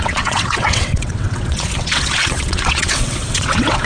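Muddy water trickling and sloshing, with scattered small wet clicks and squelches as bare hands and feet work in shallow mud.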